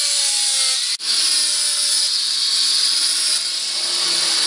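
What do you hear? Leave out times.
Electric angle grinder with a sanding disc grinding a steel knife blade: a steady rasping hiss with a whine that wavers in pitch as the disc is pressed and drawn along the steel.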